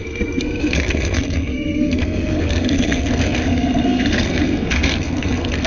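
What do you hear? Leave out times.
Scooter riding over a rough woodland dirt track: a steady rumble of the tyres on the ground with frequent crackles and rattles, and a faint whine that slowly rises and falls in pitch.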